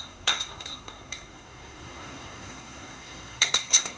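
Metal spoon clinking against a ceramic bowl as a sauce mixture is scraped out into a wok. There are a few ringing clinks at first and a quick run of them near the end, with the soft hiss of chicken frying in oil in between.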